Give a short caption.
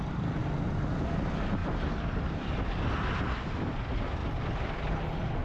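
Motorcycle engine and road noise while riding in close traffic among other motorbikes and trucks, a steady low rumble throughout.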